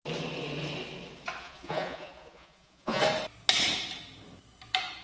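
A handful of sharp metallic clicks and clanks, a second or so apart, as a standing patio heater's controls are worked by hand, after a brief steady rushing noise at the start.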